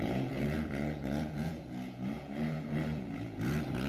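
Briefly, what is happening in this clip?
Yamaha YFZ450 quad's single-cylinder four-stroke engine revving up and down over and over as the quad is spun in circles.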